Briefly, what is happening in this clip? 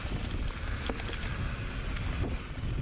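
Wind buffeting the microphone of a camera on a mountain bike during a trail ride: a loud, continuous rushing rumble with small scattered rattles.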